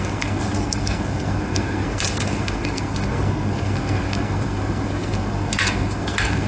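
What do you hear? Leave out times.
Cockatiel feeding at a clear plastic seed feeder: irregular sharp little clicks and ticks of its beak cracking seeds and tapping the plastic, a dozen or so scattered over the stretch, over a faint steady hum.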